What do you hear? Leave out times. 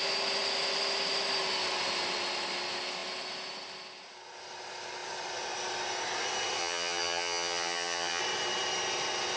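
Rug Doctor carpet-cleaning machine's vacuum motor running steadily, sucking through the hand upholstery tool, with a steady whine.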